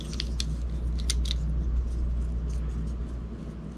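Small sharp clicks and ticks as a Mazda Miata NA6 speedometer and odometer assembly is handled and turned by hand, several close together in the first second and a half, then fainter scattered ones, over a low steady hum.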